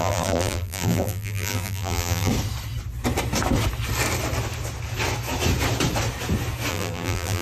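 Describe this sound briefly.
Handling noise from a toy car being packed back into its foam insert and cardboard box.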